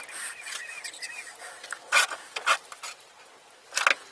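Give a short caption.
Cut aluminium bar pieces and small hand tools clinking and knocking on a workbench as they are picked up, shifted and set down.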